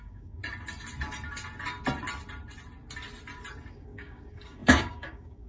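A cat's paws tapping and scratching on a glass tabletop in quick runs of small taps, with a sharper knock about one and a half seconds in and a louder bump about four and a half seconds in.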